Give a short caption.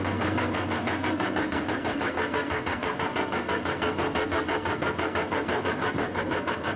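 Tracked excavators' diesel engines running under load, with the rapid, steady hammering of a hydraulic rock breaker breaking hard rock.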